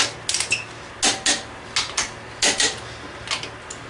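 Click-type torque wrench clicking in quick pairs, about five times, as it is put on big-block Chevy cylinder head bolts that are already at the final 80 lb torque, confirming the torque.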